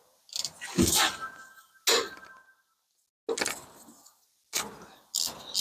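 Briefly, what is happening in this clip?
Irregular metallic clicks and clunks of a wrench with a 14 mm socket working on a rear brake caliper bolt as it is loosened.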